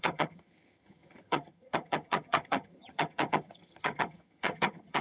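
Hammer blows on a solid wood door frame, sharp knocks in quick runs of two to five, about five a second, with short pauses between runs.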